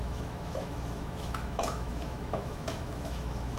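Spoons stirring a thick corn-syrup mixture in a stainless steel mixing bowl, with irregular light clinks and scrapes of metal against metal.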